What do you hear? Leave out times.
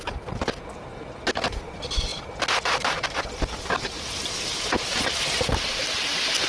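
Sliced onions sizzling in oil in a frying pan, with a wooden spatula knocking and scraping against the pan as they are stirred.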